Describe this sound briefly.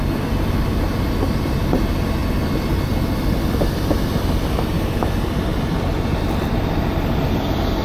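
Heavy diesel truck engines running steadily.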